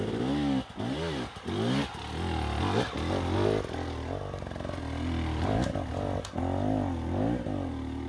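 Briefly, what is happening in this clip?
Enduro motorcycle engines revving hard in repeated bursts, the pitch rising and falling as the bikes labour up steep, rocky climbs.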